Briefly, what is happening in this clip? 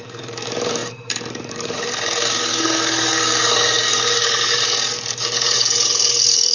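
Negative rake scraper cutting the inside of a spinning ash bowl on a wood lathe, a continuous harsh scraping over the lathe's steady hum, lifted off briefly a few times.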